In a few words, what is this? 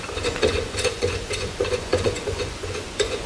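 clutch compression tool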